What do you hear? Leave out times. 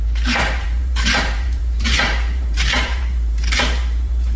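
Chef's knife chopping celery stalks on a thin, flexible plastic cutting board.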